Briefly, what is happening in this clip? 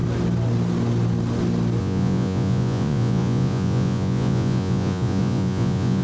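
Cabin drone of a Cessna T303 Crusader's twin turbocharged six-cylinder piston engines and propellers in flight: a loud, steady hum made of several low tones over a rushing noise, unchanging throughout.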